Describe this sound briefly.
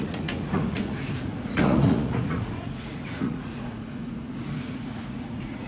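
Elevator car buttons clicking as they are pressed.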